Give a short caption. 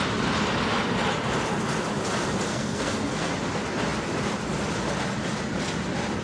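Freight train of loaded flatcars rolling steadily past close by: a continuous rumble of steel wheels on the rails, with repeated clacks as the wheels pass over the track.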